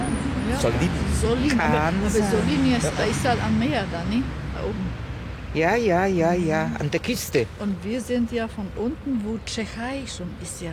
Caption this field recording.
Im Gespräch mit zwei Anwohnerinnen.